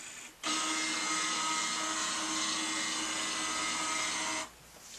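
Kodak all-in-one printer's flatbed scanner motor whining steadily for about four seconds, starting under half a second in and cutting off abruptly near the end, after a fainter steady hum at the start.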